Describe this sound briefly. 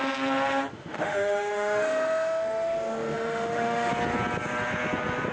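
A car's engine being driven hard on a track, its note climbing and falling again and again with a few brief cuts as it comes off and back on the throttle, while its tyres squeal through the corner.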